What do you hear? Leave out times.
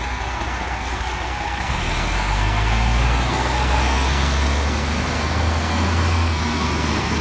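Diesel engine of an NJ Transit coach bus idling steadily with a constant whine.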